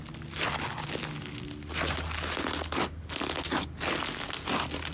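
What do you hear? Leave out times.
Crunchy butter slime studded with foam beads being kneaded, pressed and stretched by hand, giving irregular crackles, crunches and small pops.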